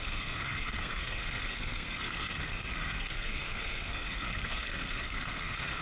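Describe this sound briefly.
Dog sled runners sliding over packed snow in a steady hiss as a small dog team pulls the sled along at a run.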